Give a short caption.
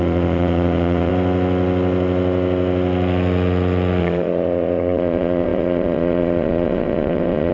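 Paramotor engine and propeller running steadily in flight.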